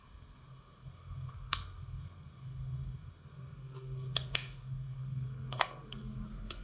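Small sharp clicks and taps from a lipstick being applied and its tube handled. There are about five in all, two in quick succession about halfway through, over a low steady hum.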